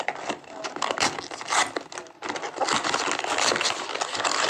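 A small printed cardboard box being torn and pulled open by hand: card and paper crinkling and tearing in a dense run of short crackles, busiest in the second half.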